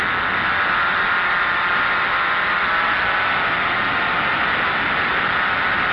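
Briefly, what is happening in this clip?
Cheerson CX-20 quadcopter's brushless motors and propellers running steadily in flight, heard close up through the drone's onboard camera.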